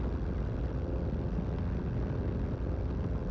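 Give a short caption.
Single-engine light aircraft's piston engine and propeller running steadily at climb power just after takeoff, heard from under the wing with a heavy rush of airflow over the microphone.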